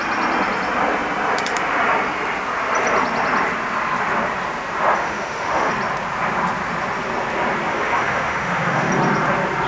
Hong Kong Trail Section, The Peak, Hong Kong - H012 Distance Post
The twelfth distance post in HK Trail, located at the east-northeast side of Pokfulam Reservoir. You can listen to a great number of kinds of birds and a light shower.
港島徑第十二個標距柱，位於薄扶林水塘的東北偏東。你可以聽到豐富的雀鳥種類和微微細雨的聲音。
#Bird, #Plane, #Dog, #Bark, #Crow, #Rain
香港 Hong Kong, China 中国